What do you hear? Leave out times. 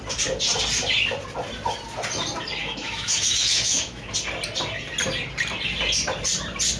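Lovebirds chattering in shrill, high chirps that come in bursts, with wings fluttering as they hop between perches.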